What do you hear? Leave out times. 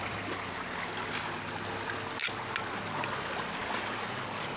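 A small speedboat's engine running, with water rushing along the hull and wind on the microphone.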